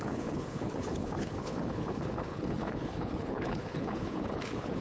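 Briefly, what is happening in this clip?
A vehicle driving along a rough road, its engine and road noise a steady rumble with wind buffeting the microphone.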